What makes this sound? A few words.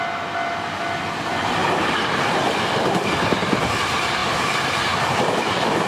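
crossing bell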